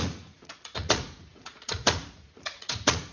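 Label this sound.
knee kicker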